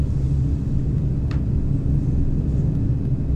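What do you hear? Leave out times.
A steady low rumble that holds at the same low pitches throughout, with a few faint short clicks scattered over it.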